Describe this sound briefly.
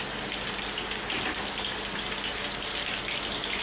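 Fish frying in a pan of hot oil.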